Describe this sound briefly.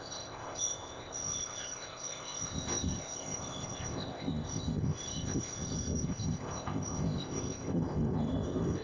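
Freight train of tank cars and boxcars rolling past, the wheels squealing in several steady high-pitched tones over a rumble of wheels on rail.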